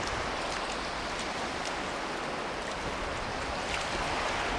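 Shallow surf washing steadily over sand at the water's edge, with a few faint small splashes from a hooked fish flapping in the shallows.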